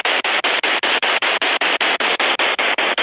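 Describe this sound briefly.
Spirit box radio scanning through stations.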